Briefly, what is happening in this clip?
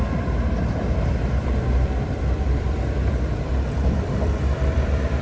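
Crawler bulldozer's diesel engine working with a steady low rumble and a few sharp metal clanks.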